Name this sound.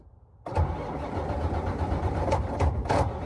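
truck starter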